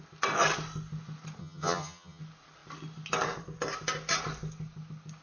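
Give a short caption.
Capsicum-and-potato tikkis sizzling in hot oil in a kadhai, while a metal spatula scrapes and clinks against the pan several times as they are moved.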